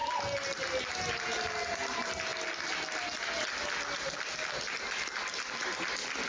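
Audience applauding steadily, with a few pitched calls rising above the clapping.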